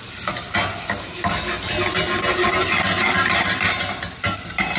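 A spatula stirring and scraping diced andouille sausage, vegetables and flour around a stainless-steel saucepan as a roux forms, with frying sizzle underneath. Repeated, irregular scraping strokes start about half a second in.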